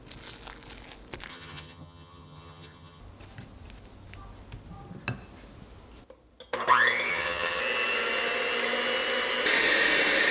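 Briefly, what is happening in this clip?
A silicone spatula scrapes and stirs flour into egg in a glass bowl, with small clicks against the glass.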